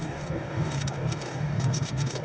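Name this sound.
tool handling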